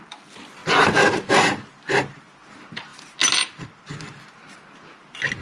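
Handling noise from a switch-mode power supply's open metal chassis being turned and slid around on a cutting mat: a couple of knocks, scraping for about a second, a sharp metallic clink about three seconds in, and a short rattle of small clicks near the end.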